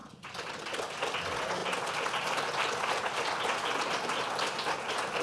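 Audience applauding: many hands clapping, starting just under half a second in and swelling to full within about a second.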